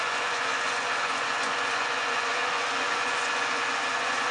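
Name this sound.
lathe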